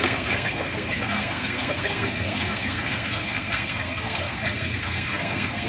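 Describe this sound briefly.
Steady night forest ambience: insects trilling on several constant high pitches over an even, continuous rushing hiss.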